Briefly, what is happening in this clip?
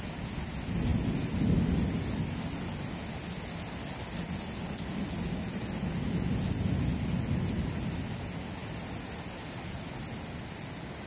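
Thunderstorm: rain hissing steadily, with rolling thunder rumbling low.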